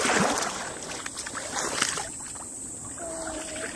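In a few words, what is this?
kayak paddle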